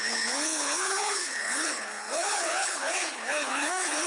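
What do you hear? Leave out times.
Traxxas Revo 2.5 nitro RC monster truck's small 2.5 cc two-stroke glow engine revving up and down again and again under throttle, dropping back briefly to a steady high idle between bursts.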